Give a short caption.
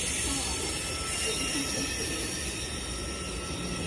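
Train moving through a station on steel rails.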